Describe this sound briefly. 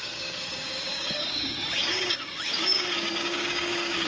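Electric motor and geared drivetrain of a Class 2 scale RC crawler truck whining as it climbs rock.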